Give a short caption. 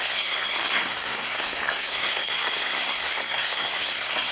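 Insect chorus in the field: a steady, rapidly pulsing high-pitched trilling, with faint scattered ticks underneath.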